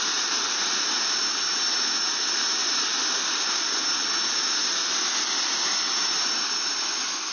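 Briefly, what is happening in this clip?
JetCat PHT2 model helicopter turbine running on the ground after landing.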